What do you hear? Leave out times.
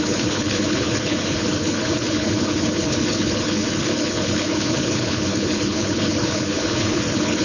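Eggplant slices frying in oil in a nonstick pan: a steady sizzle, with a steady hum underneath.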